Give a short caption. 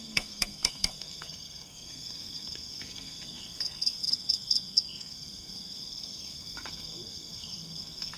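A night insect chorus.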